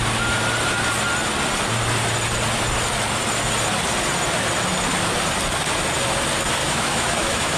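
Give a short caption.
Outdoor countryside ambience: a steady hiss with a faint, rapid high-pitched insect trill over it and a low hum that comes and goes.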